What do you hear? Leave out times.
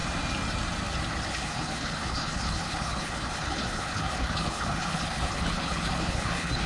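SIDES 6x6 airport crash tender's diesel engine running as the truck drives while spraying water from its bumper nozzle, with a steady hiss of spray over the engine.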